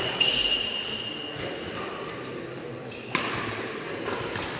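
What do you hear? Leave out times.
Badminton doubles rally: a handful of sharp, irregularly spaced racquet strikes on the shuttlecock, echoing in a large hall, with short high squeaks of court shoes between them.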